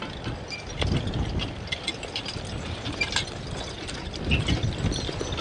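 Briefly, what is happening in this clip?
Horse-drawn spring-tooth harrow working plowed ground: irregular metallic clinking and rattling from the harrow and harness, with the draft horses' hooves thudding now and then.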